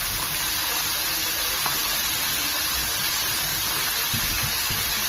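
Steady, even hiss of hot oil frying a whole chicken in a pan.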